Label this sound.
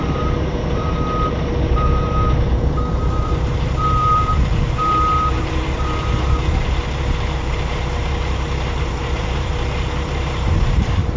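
reversing alarm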